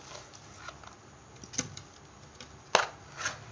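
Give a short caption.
Frozen mango cubes dropping into a blender jug, making irregular knocks and taps, about a dozen, some sharper and louder than others.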